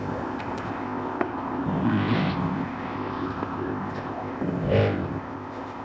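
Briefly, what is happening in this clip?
Town traffic heard from a hilltop: a steady hum of cars and engines below.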